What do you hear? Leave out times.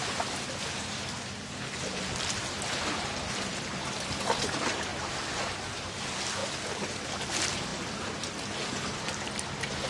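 Outdoor ambience: a steady rushing noise over a low hum, with scattered faint clicks and knocks.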